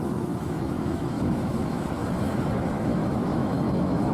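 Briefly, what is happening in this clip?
Jet engines of a FedEx Boeing 767 freighter on landing approach, gear down.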